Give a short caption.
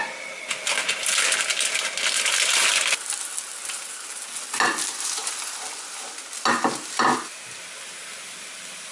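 Butter sizzling in a frying pan.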